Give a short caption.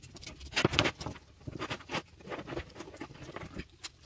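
Soft shortcrust dough being pressed and patted by gloved hands into a glass baking dish.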